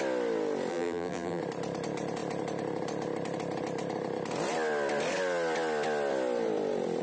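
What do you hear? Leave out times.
Stihl 070 chainsaw's large single-cylinder two-stroke engine, on a test run with a freshly adjusted carburetor.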